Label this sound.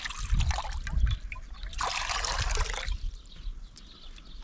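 water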